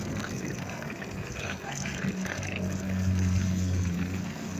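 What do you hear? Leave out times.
Steady rush of wind and road noise on the phone camera of a moving motorcycle in traffic.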